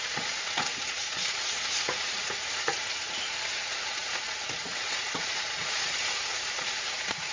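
Chopped onion and garlic sizzling in oil and butter in an enamel pan, stirred with a wooden spoon that clicks and scrapes against the pan now and then over a steady hiss.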